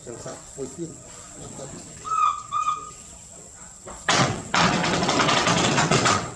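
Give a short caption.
Baby macaque cooing.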